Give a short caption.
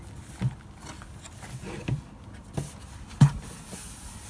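Plastic headlight housing of a Ford Focus Mk2 being handled and turned over by hand: scattered knocks and clicks of hard plastic.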